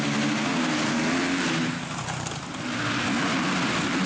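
Motocross bike engine revving hard under acceleration, easing off the throttle for about a second around two seconds in, then picking up again.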